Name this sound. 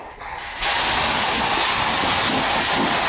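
spray gun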